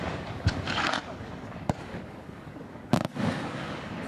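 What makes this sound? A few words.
fireworks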